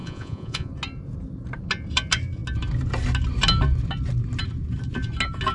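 Irregular light metallic clinks, some ringing briefly, from bolts being started by hand in the flange of a new catalytic converter at the cylinder head. A steady low hum runs underneath.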